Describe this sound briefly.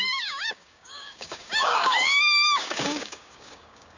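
Two shrill, wavering screams from a person in a scuffle.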